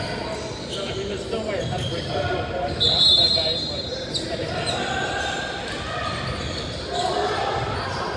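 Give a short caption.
Basketball game in an echoing gym hall: a ball bouncing on the hardwood floor among indistinct players' voices.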